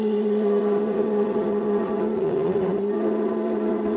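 Spindle of a homemade CNC router running with an end mill roughing into an aluminium plate: a steady whine over cutting noise, which wavers briefly about two and a half seconds in.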